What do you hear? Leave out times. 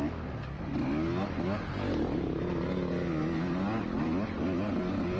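Husqvarna TE150 two-stroke enduro motorcycle engine revving up and down constantly as the rider works the throttle at low trail speed.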